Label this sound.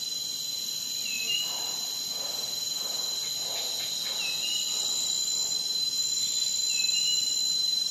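insects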